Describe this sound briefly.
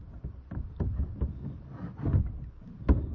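Irregular knocks, clicks and low thumps of a chair being handled against plastic kayak hulls while it is loaded into a kayak's rear cargo area.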